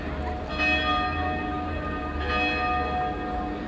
Stadtkern, Essen, Deutschland - essen, evangelian market church, bells
Vor der evangelischen Marktkirche. Der Klang der vier Uhr Glocken an einem Samstag Nachmittag. Am Ende plus die Stunden Glocke der in der Nähe stehenden Dom Kirche. Im Hintergrund Stimmen und Schritte auf dem Marktplatz.
In front of the evangelian market church. The sound of the 4o clock bells - at the end plus the hour bells of the nearby dom church.